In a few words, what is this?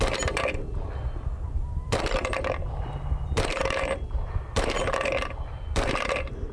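rifle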